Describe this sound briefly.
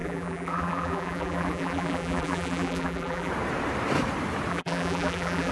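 Street traffic noise: a steady wash of passing road traffic.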